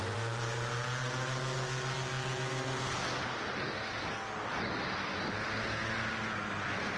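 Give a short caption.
Polini Thor 250 single-cylinder two-stroke paramotor engine running.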